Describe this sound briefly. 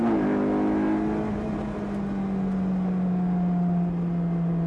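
Lotus Elise engine heard from inside the car while lapping a race circuit, the engine note climbing under acceleration and dropping back at gear changes several times, with a steadier note in between. Wind and tyre noise run underneath.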